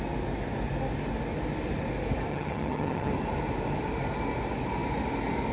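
Train running past on the rail line, a steady rumble with no sudden knocks or squeals.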